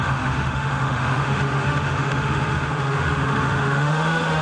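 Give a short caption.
Snowmobile engine running steadily on the trail.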